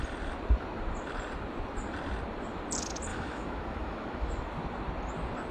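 Small birds giving short, high-pitched chirps every second or so over a steady background hiss, with a brief buzzy rattle about two and a half seconds in.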